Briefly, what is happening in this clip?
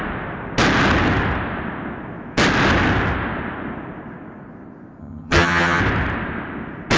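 Glock 19 9mm pistol firing 115-grain Speer Gold Dot rounds.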